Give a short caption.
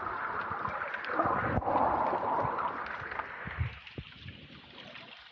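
Water sloshing and gurgling against a camera held underwater, heard muffled.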